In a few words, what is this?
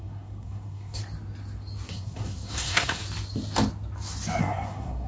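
paper rustling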